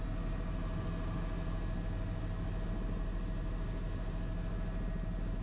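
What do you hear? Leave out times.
Helicopter in flight heard from inside its cabin: a steady, loud drone of rotor and engine, with faint steady whining tones above it.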